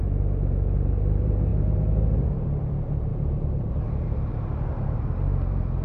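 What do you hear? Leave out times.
Steady low engine drone of slow-moving traffic heard from a motorcycle: the rider's Yamaha FZ1N inline-four ticking over at low speed, with a fire truck's engine running alongside.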